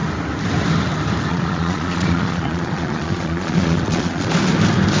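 Wind-driven heavy rain on the windshield and body of a moving vehicle, with road and engine rumble, heard from inside the cabin as a steady, loud wash of noise.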